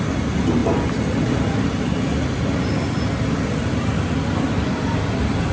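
Steady low rumble of background noise at a roadside food stall, with a short louder sound about a second in.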